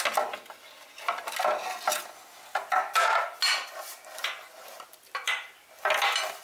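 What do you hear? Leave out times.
Hands working at the housing of a Genie Professional garage door opener.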